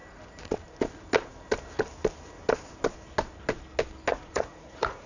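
Hand slapping the sides of a plastic nursery pot: a quick series of about fourteen sharp knocks, roughly three a second, loosening the root ball so the shrub can slide out.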